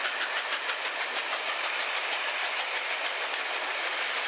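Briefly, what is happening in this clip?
A steam-hauled passenger train, LNER Thompson B1 class 4-6-0 No. 61306 Mayflower at the head of a rake of coaches, passing close by. It makes a loud, steady rolling of wheels on rails as the carriages go past.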